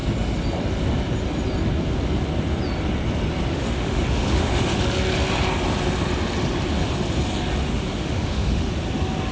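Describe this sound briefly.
Pro Boat StealthWake 23 RC boat's brushed electric motor whining as it runs on the water, its pitch rising and falling as it speeds up and turns, over a steady low rumble.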